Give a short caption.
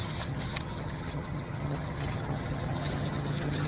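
A beaver chewing leaves and leafy stems up close, with scattered crunching clicks and leaf rustle, over a steady low rumble.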